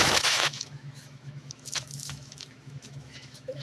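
Phone being handled close to its microphone: a loud rubbing rustle for under a second at the start as the lens and mic are covered, then a few faint taps and clicks over a steady low hum.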